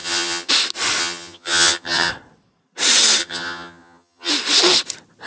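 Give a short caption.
A person crying: sobs and gasping, shaky breaths in short bursts one after another.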